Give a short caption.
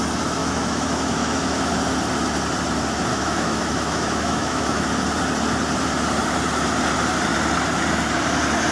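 A New Holland 480 tractor running steadily under load, belt-driving a grain thresher, with the engine and the thresher's spinning drum and pulleys blending into one continuous machine noise.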